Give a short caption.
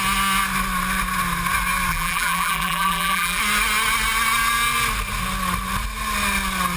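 125cc two-stroke engine of a KZ2 gearbox kart, heard from on board at racing speed, its revs rising and falling over and over as it accelerates out of corners and drops back on braking.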